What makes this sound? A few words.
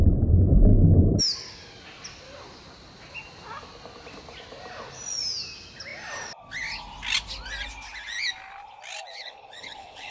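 birds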